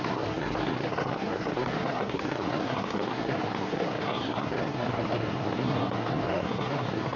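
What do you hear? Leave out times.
Steady rush of heavy rain and muddy floodwater running over a road.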